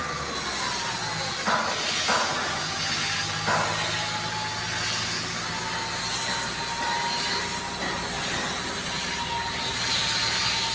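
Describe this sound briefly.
Kato SR-250SP-V rough-terrain crane running on a test after a new starter and battery relay were fitted: a steady low engine hum under a high whine that drifts slowly up and down in pitch.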